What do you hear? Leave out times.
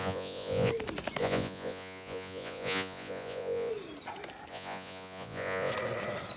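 A puppy whimpering.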